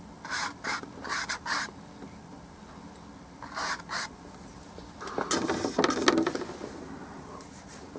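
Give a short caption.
Paintbrush strokes on canvas: short scratchy strokes, often in quick pairs.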